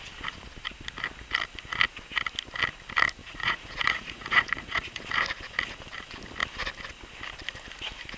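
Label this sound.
footsteps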